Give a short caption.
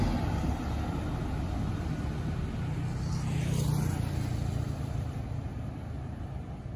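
A Scania K230UB single-deck bus's diesel engine pulls away from a stop.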